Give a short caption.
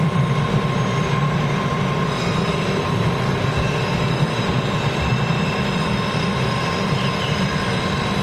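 Subway train cars rolling slowly past at close range.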